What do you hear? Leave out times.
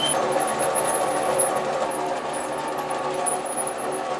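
Noodle-making machine with a roller-chain conveyor running steadily.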